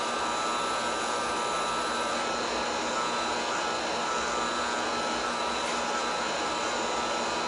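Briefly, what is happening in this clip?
Press brake's electric motor running with a steady whirring drone and a few steady whines, with brief higher squeaks now and then as aluminium sheet is bent.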